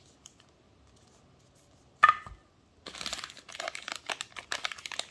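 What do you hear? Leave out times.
Crinkling of plastic chocolate-bar wrappers being handled and laid on a ceramic plate, in irregular bursts with quiet gaps between.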